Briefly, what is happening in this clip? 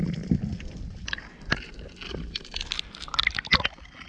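Underwater sound picked up by a camera in its housing: water moving and gurgling around the camera, with low swells and scattered sharp clicks and knocks.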